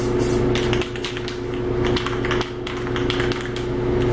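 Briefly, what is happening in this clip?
Aerosol spray-paint can hissing in many short bursts as a first coat is sprayed onto a rifle.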